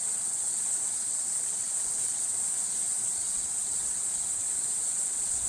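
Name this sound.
cicadas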